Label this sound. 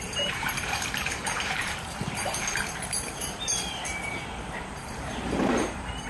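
animal call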